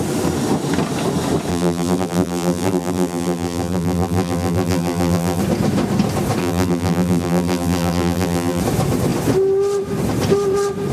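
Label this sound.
steam whistle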